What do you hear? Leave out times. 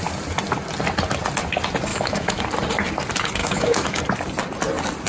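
Coriander-paste water boiling in a frying pan.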